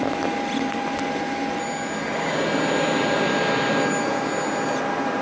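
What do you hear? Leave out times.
Creality CR-X dual-extruder 3D printer running mid-print: a steady whine of its stepper motors and fans with faint scattered clicks.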